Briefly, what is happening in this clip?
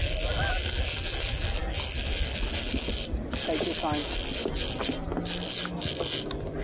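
Fly reel's ratchet clicking in irregular runs while a hooked brown trout is being played on the line.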